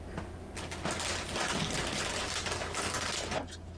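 Crinkling of a plastic bag and small plastic bowling pins clicking against one another as a handful is pulled out of the bag. The rattling starts about a second in and stops shortly before the end.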